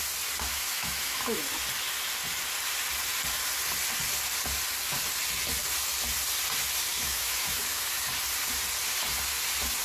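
Cabbage and onion sizzling as they are stir-fried in a nonstick frying pan, a wooden spatula scraping and turning them through the sauce. The hiss of frying is steady, under many light scrapes and a couple of sharper taps of the spatula on the pan.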